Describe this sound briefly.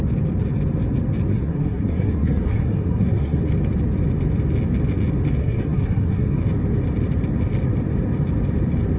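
Airliner cabin noise in flight: a loud, steady low rumble of jet engines and rushing air that does not change.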